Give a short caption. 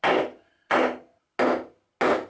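A steel card scraper is drawn along a wooden mallet handle in a series of scraping strokes.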